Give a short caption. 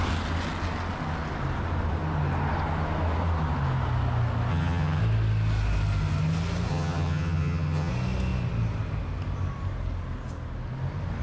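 City street traffic: motor vehicles passing.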